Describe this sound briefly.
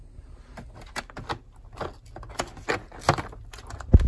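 A low steady hum.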